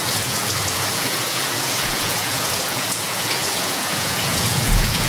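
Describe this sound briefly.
Continuous rain, an even hiss of falling drops.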